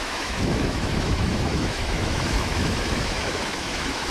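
Water rushing over a low concrete spillway in a shallow river, with splashing from feet wading through the water and a hand net scooping along the spilling edge. A rough low rumble runs under it.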